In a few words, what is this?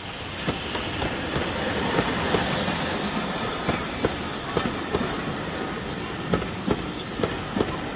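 steam train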